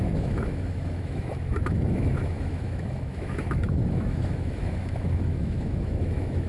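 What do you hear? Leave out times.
Yamaha 70 hp outboard motor running at a slow trolling speed of about 1,200 RPM, a steady low rumble mixed with wind on the microphone and water washing past the hull.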